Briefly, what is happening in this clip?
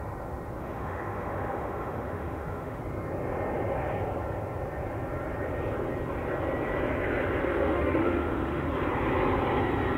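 Airbus A320-214 airliner's CFM56 jet engines on final approach: a steady rumble with a high whine. It grows louder as the plane comes in low, and the whine tones slide down in pitch as it passes.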